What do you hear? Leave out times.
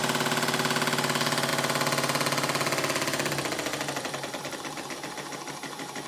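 Small horizontal single-cylinder model steam engine running on steam while bedding in, with a fast, even exhaust beat and the clatter of its crank and valve gear.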